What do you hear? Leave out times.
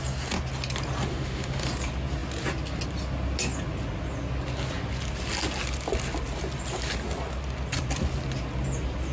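Hands unpacking a rolled desk pad from a cardboard box on a wooden desk: cardboard and paper rustling and scraping.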